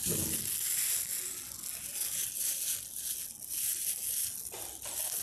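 Thin polythene bag crinkling and crackling irregularly as it is wrapped tightly by hand.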